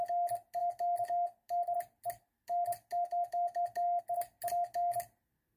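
Morse code sent by hand on a semi-automatic bug key: the radio's sidetone, a steady beep, is keyed on and off in quick strings of dots and longer dashes. The key's contacts click with every element, and the sending stops about five seconds in.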